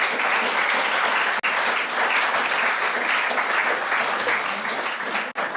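Lecture audience applauding: dense, steady clapping that dies down near the end.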